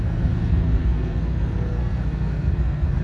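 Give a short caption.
Heavy diesel engines of an excavator loading a dump truck.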